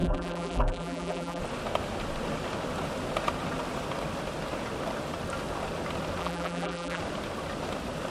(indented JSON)
{
  "title": "Poznan, Jezyce district, Kochanowskiego - brick drops",
  "date": "2014-07-09 22:22:00",
  "description": "recording heavy rain through a narrow slit of ajar window. drops drumming on roof tiles.",
  "latitude": "52.41",
  "longitude": "16.91",
  "altitude": "77",
  "timezone": "Europe/Warsaw"
}